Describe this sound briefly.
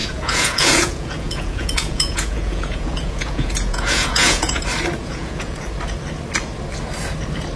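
Close-miked eating: chopsticks clicking and scraping against a ceramic rice bowl and plate.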